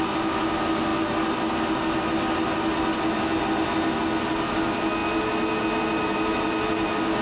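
Server-room fan noise: the cooling fans of racks full of running servers, a steady whir with several steady hums in it.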